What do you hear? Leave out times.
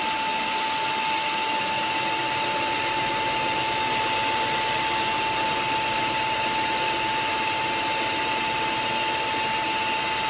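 CNC lathe running and cutting a spinning metal part: a steady machine whine with one constant high tone over an even cutting hiss.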